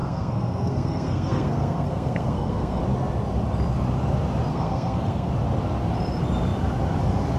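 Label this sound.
road traffic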